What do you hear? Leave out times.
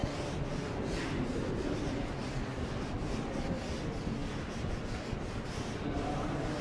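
Chalkboard duster rubbing back and forth across a blackboard, wiping chalk off in repeated scrubbing strokes.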